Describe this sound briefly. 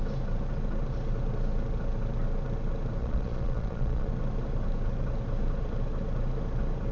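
Delivery truck's engine idling, heard from inside the cab: a steady low hum.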